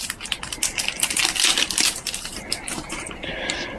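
Foil trading-card pack being opened by hand: the wrapper crinkling and tearing in a run of short crackles, loudest a little before halfway through.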